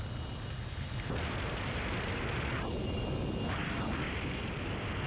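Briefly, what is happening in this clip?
Rushing wind buffeting a GoPro microphone during a fast tandem zipline ride. Under it a thin, steady high whine, the trolley pulleys running along the steel cable, slowly falls in pitch.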